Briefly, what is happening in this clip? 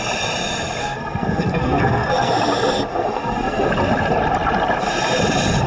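Scuba diver breathing through a regulator underwater.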